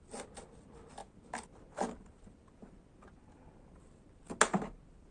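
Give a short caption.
Small knife cutting green bell peppers on a metal tray: a dozen or so short cuts at uneven intervals.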